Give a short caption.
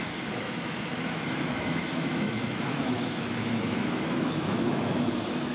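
Several radio-controlled rear-wheel-drive drift cars running together on a smooth indoor track: a steady hiss of tyres sliding.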